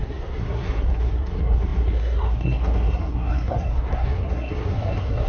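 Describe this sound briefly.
Alexander Dennis Enviro500 double-deck bus driving, heard inside the cabin.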